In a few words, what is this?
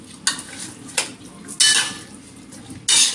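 frying pan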